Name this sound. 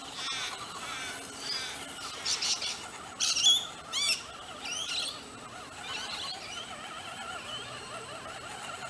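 RC car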